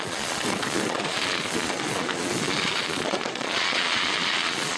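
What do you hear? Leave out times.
Aerial fireworks bursting in a continuous barrage of many bangs and crackles, one after another.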